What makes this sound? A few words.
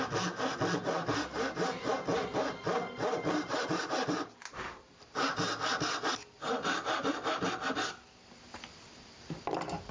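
hand saw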